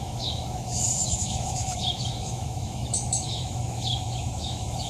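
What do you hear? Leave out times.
Birds chirping.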